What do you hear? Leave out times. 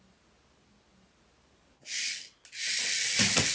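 Small electric motors of battery-powered toy cockroaches running with a high, hissing, rattling whir, starting and stopping several times.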